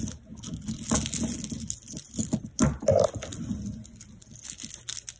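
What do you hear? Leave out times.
A beaded necklace and its metal chain being handled, with beads and chain links clinking and rustling against other jewelry and the cloth as the necklace is pulled from a pile and spread out.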